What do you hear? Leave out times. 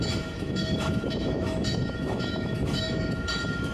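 Norfolk & Western 611 J-class 4-8-4 steam locomotive and its passenger cars rolling slowly on the rails.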